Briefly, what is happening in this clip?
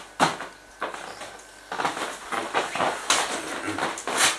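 Inflated vinyl clownfish pool toy being handled and moved about.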